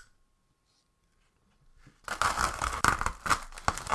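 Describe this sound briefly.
A padded shipping envelope being slit with a knife and torn open by hand.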